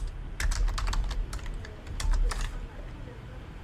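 Computer keyboard typing: a quick run of keystrokes for the first two to three seconds, then the typing stops.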